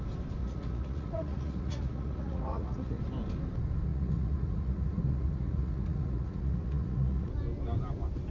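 Steady low rumble of a passenger train running, heard from inside the carriage, with faint passengers' voices.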